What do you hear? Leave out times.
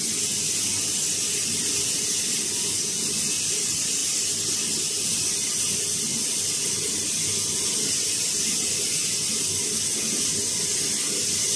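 Plastic pelletizing line for PE flakes running, a steady loud hiss of machinery, with plastic pellets streaming out of a discharge pipe into a stainless steel bin.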